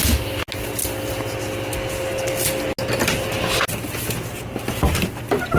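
Handling noise: a loud clatter as pruning shears are set down on a wicker basket, followed by scattered light clicks and knocks. A faint steady hum runs under the first few seconds, and a brief squeak comes near the end.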